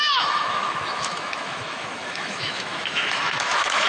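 A basketball dribbled on a hardwood court, with a few sneaker squeaks, over arena crowd noise that swells near the end.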